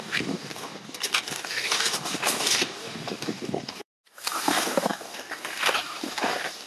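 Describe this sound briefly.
Footsteps crunching through fresh snow and a plastic sled scraping over it as it is pulled along.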